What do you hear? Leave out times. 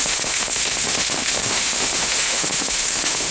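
Steady rain falling on wet ground and standing puddles, a dense, even patter of many drops.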